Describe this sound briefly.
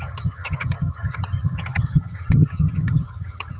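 Outdoor ambience while walking.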